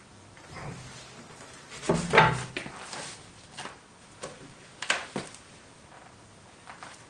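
Tire and wheel being set down and shifted on a tire changer's steel turntable: a loud thump about two seconds in, then scattered lighter knocks and clicks.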